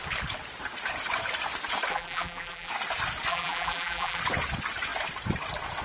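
Irregular splashing and trickling of water as a mesh net is handled in shallow pond water, with a louder splash about three and a half seconds in.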